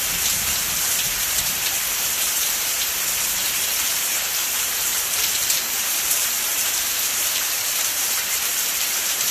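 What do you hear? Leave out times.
Steady rain falling: a continuous hiss with scattered sharper drop ticks.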